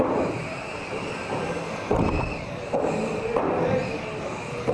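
Electric radio-controlled mini cars racing on a carpet track: a steady high motor whine mixed with tyre noise, with a few sudden louder moments.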